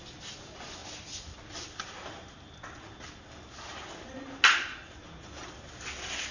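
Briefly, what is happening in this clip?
Background noise of an indoor building site.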